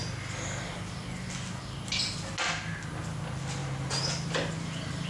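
Chalk on a blackboard: short scratchy strokes as lines are drawn, with a sharp tap about two and a half seconds in. A steady low hum runs underneath, and a few short high bird chirps are scattered through.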